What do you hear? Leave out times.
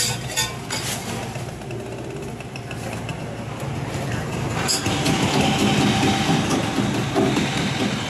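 Steel cup and metal spatulas clinking and scraping on a flat-top griddle while a danbing (Taiwanese egg crepe) is cooked.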